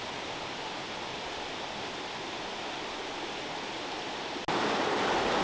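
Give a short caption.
Rushing water of a shallow rocky stream tumbling over stones, a steady rush that drops and comes back up in level suddenly a few times.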